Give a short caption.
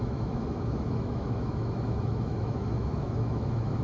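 Steady cabin noise inside a Bombardier CRJ-200 regional jet in flight: the drone of its rear-mounted turbofan engines and airflow past the fuselage, with a strong low hum.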